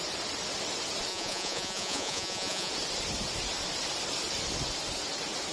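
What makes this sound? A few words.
rain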